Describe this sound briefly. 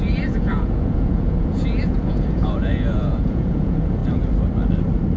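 Steady road and engine noise heard inside a car's cabin while driving at highway speed, with a voice talking on and off over it.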